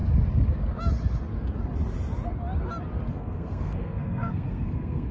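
Geese honking: a few short calls a second or two apart, over a loud low rumble.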